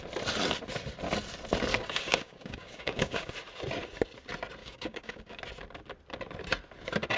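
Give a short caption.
Packaging of a trading-card collection box being handled and opened.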